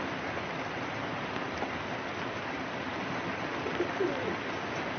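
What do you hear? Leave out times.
Domestic pigeon cooing.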